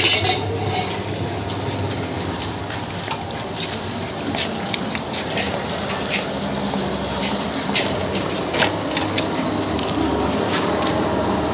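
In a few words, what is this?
metal plate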